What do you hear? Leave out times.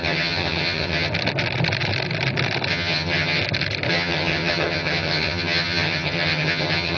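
Steady rush of wind and mountain-bike tyres rolling on gravel, picked up by a moving action camera's microphone.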